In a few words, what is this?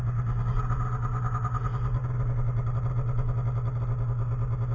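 snowmobile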